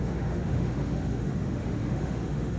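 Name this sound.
ambient noise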